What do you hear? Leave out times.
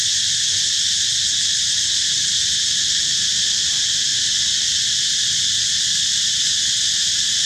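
Dense, steady insect chorus shrilling without a break.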